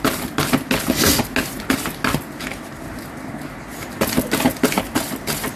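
A deck of tarot cards being shuffled by hand, a quick irregular run of card clicks and flicks. The clicks pause briefly a little after two and a half seconds in, then start again.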